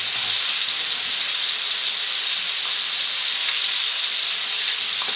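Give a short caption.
Herb-marinated chicken wings deep-frying in hot oil in a wok: a steady, even sizzle.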